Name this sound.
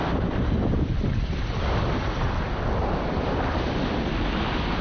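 ocean waves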